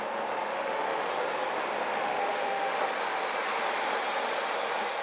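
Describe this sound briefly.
Modern three-axle touring coach driving slowly past.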